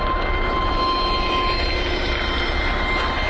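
Outdoor ambience dominated by a low, uneven rumble of wind on the microphone, with a faint steady high-pitched whine underneath and a few faint ticks.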